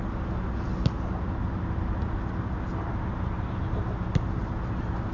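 Steady low outdoor hum with two sharp knocks, about a second in and again near the end: a soccer ball being struck during a goalkeeping drill.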